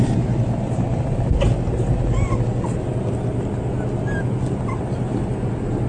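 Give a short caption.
American Eskimo puppies whimpering and squeaking in short, high cries.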